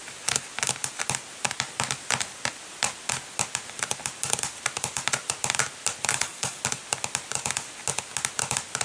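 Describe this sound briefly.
Long natural fingernails tapping fast but gently on the hard plastic lid of an eyeshadow palette.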